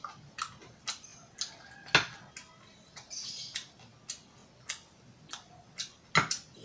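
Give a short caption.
Close-miked eating: a metal spoon and fork clicking and scraping against a bowl, with chewing and mouth sounds in between, as a string of sharp, irregular clicks.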